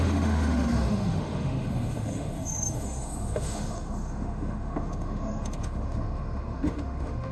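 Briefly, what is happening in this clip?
Mack MR rear-loader garbage truck's diesel engine slowing as the truck pulls up, with a short air-brake hiss.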